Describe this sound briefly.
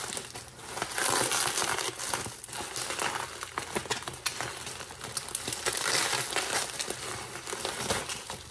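Packaging being unwrapped by hand.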